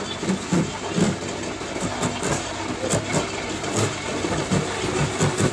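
Shirt cloth rustling and brushing on a cutting table as hands smooth and fold it flat, with irregular soft rubs and taps.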